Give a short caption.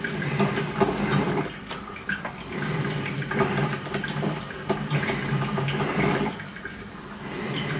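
Drip coffee maker brewing.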